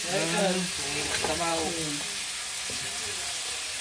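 Chicken pieces sizzling steadily in a steel wok over a wood fire as they are sautéed down. A person's voice speaks briefly over the sizzle in the first half.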